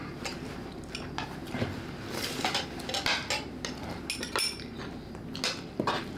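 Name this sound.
cutlery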